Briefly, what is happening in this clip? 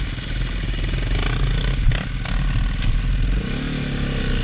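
Dirt bike engine running and revving, its pitch rising and falling with the throttle as it climbs.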